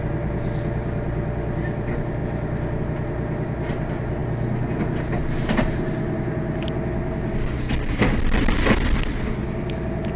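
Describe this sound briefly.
Mercedes-Benz Citaro city bus engine idling steadily while the bus stands still.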